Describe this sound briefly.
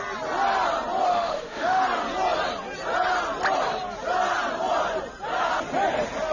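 A large crowd of protesters shouting together, many voices overlapping and surging up and down in loudness.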